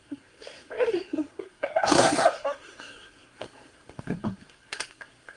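Muffled laughter and breathy exhalations from people, with a few light clicks and knocks in the second half.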